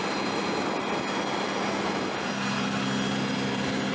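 Aircraft turbine engines running steadily, a constant hiss with a thin high whine, and a low steady hum joining about two seconds in.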